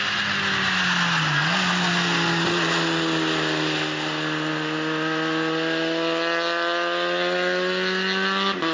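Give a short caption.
Citroën Saxo rally car's four-cylinder engine driven hard at high revs. Its pitch climbs and drops back at each upshift.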